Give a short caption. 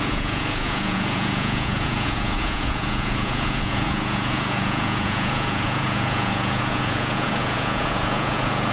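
Walk-behind gas lawn mower's small engine running steadily at a constant pitch while cutting grass.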